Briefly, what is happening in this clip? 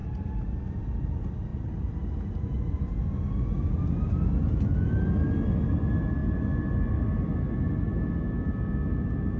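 Airbus A320 jet engines heard from inside the cabin: a steady rumble and hum.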